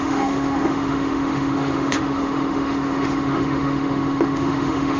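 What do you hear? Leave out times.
Wooden spatula stirring a wet, bubbling mixture of roasted gram flour (besan) and water in a kadhai.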